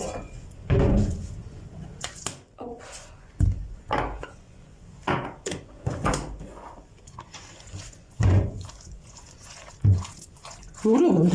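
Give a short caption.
Chunks of raw meat being mixed by hand with spices in a bowl: soft wet squishing with scattered knocks and clicks against the bowl.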